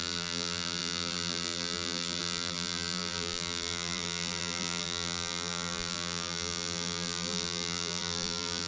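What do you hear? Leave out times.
Abrasive grit blasting: a stream of compressed air and grit from a hand-held blast nozzle hitting a steel truck chassis and stripping its blue paint and rust to bare metal.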